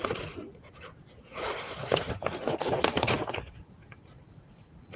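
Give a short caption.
Scissors cutting out a fabric collage piece, faint crisp snips and rustling of the fabric and paper pattern as they are handled, in three short spells.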